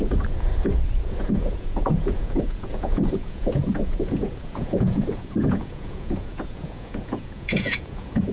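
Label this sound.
kayak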